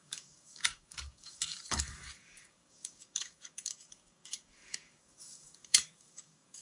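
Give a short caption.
Handling noise of electrical work: irregular sharp clicks and taps of wire strippers and copper wire against a porcelain light fixture and the work surface.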